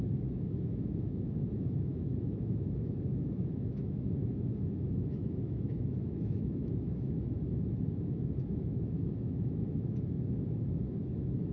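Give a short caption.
Steady low rumble inside a jet airliner's cabin as it climbs after takeoff: engine and airflow noise at an even level.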